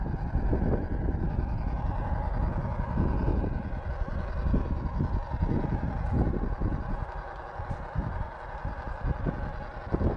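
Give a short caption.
A garden-railway car rolling along the track, heard from on board: a steady low rumble with irregular clatter from the wheels and rail joints, and a steady whine above it.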